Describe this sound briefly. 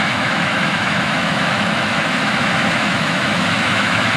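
Steady drone of a John Deere S780 tracked combine harvesting corn, with a steady whine on top. A tracked tractor pulling a grain cart runs alongside.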